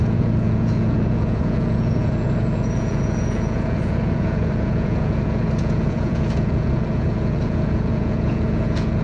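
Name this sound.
bus engine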